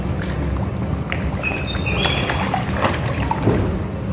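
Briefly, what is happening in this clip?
Water splashing and slapping at the surface as a crowd of koi jostle and thrash there, small scattered splashes over a steady low rumble.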